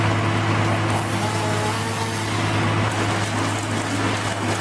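A heavy machine's engine running at a steady speed, a constant low hum with a noisy rush over it.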